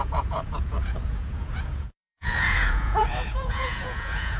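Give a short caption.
A flock of waterfowl calls over and over, a busy mix of quacks and honks, over a steady low rumble.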